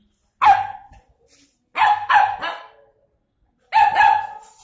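Pit bull puppy barking in short, sharp barks: one, then a quick run of three, then two more, and another right at the end.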